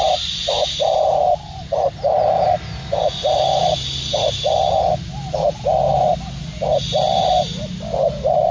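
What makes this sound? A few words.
dove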